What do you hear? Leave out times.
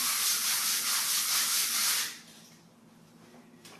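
Hand sanding a painted interior wall: sandpaper rubbing on the wall surface in quick back-and-forth strokes, in three long spells broken by two short pauses.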